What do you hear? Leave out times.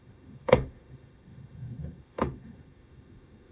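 Punch needle stabbing through fabric stretched tight on a frame.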